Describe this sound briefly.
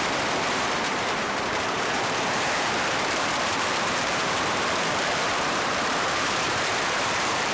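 A firecracker string going off in a loud, dense, unbroken crackle.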